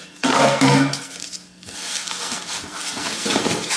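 Plastic wrapping and cardboard rustling and crinkling as a boxed rice cooker is handled and lifted out of its box, with a short, louder clatter of the cooker's parts about half a second in.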